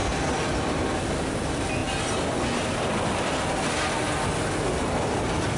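Autorack freight cars rolling past close by, a steady rumble of steel wheels on rail that never lets up.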